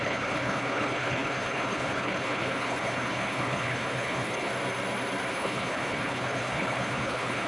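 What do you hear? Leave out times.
Metal lathe starting up and a parting tool in a Multifix BT25120 parting holder cutting off a spinning metal bar, with hardly any cutting oil.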